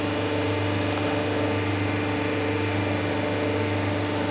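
Hydraulic paper plate making machine running, its motor and hydraulic pump giving a steady hum.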